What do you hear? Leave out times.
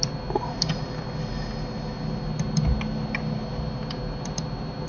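Light clicks of a computer keyboard and mouse, a dozen or so short taps in irregular clusters, over a faint steady electrical hum.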